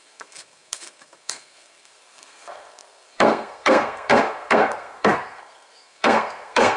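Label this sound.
wood striking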